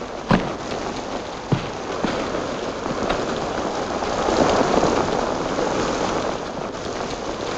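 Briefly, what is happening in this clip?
Steady rain falling, with a few short sharp clicks scattered through it.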